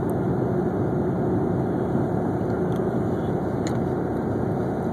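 Steady mechanical hum with a faint held tone underneath, and a few faint clicks.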